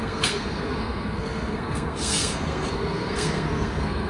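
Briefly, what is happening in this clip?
Steady low rumble of a moving vehicle.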